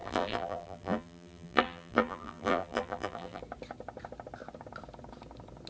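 Hard rubber safety fountain pen being twisted to extend its nib. A few sharp clicks are followed by a fast run of small even ticks that fades away.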